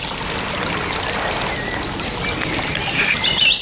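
Steady rush of flowing river water. A bird starts singing near the end, a run of short rising notes.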